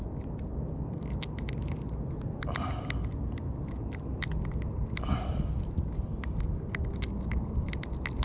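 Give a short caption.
Needle-nose pliers clicking and scraping at a hooked grunt's mouth as the hook is worked free: many sharp irregular clicks.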